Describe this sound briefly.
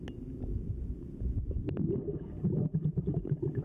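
Underwater sound picked up through a camera housing: a steady low rumble of water and handling noise.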